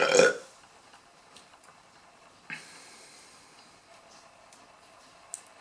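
A man's loud burp of about half a second at the very start. Faint clicks and a brief rustle follow about two and a half seconds in.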